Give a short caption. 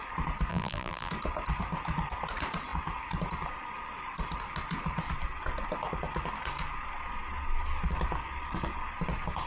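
Typing on a computer keyboard: irregular runs of key clicks, over a faint steady hum.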